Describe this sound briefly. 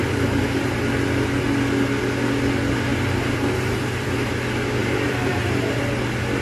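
Steady low mechanical hum, even throughout.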